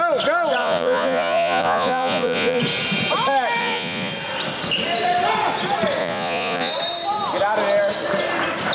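Basketball shoes squeaking on a hardwood gym floor in short arching chirps, bunched at the start, about three and a half seconds in and near the end, with a basketball bouncing as players run a possession.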